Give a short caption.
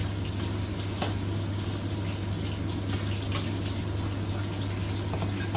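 Boiled pork loin slices sizzling in hot oil in a frying pan.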